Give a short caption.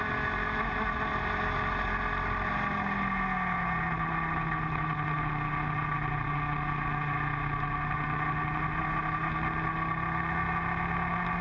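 IAME Leopard 125cc two-stroke kart engine running at high revs.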